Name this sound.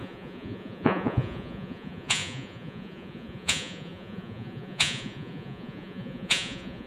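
cricket bat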